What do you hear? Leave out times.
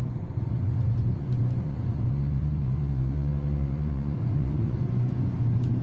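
Inside a SOYA limited express diesel railcar as it pulls away from a station and picks up speed.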